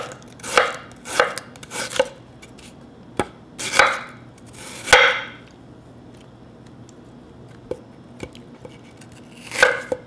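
Chef's knife slicing a peeled Korean pear on a wooden cutting board, each cut ending in a knock of the blade on the board. The first five strokes come about one every half second or so, then two slower ones, then a pause of a few seconds before two more cuts near the end.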